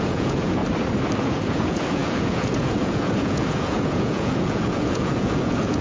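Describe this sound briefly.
Steady, loud wind noise on the microphone of a camera riding a Carraro Big 827 mountain bike fast downhill, mixed with the hum of its tyres on a concrete road surface.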